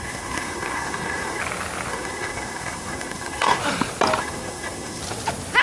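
A tennis ball struck hard by a racket twice, about half a second apart, a serve and its return, over a faint crowd hush on a grass court. A louder hit comes right at the end as the rally goes on.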